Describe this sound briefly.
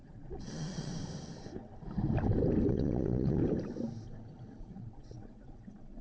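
A scuba diver breathing through a regulator underwater, about five breaths. Each is a short high hiss of inhaling through the demand valve.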